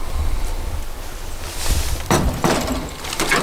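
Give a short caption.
Footsteps through forest undergrowth.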